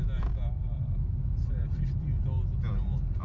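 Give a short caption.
Steady low rumble of road and drivetrain noise inside the cabin of a Honda Grace hybrid cruising at highway speed, with low voices a few times.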